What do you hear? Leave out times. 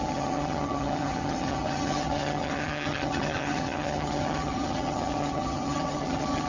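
Rubbing or sanding by hand over a steady electric hum.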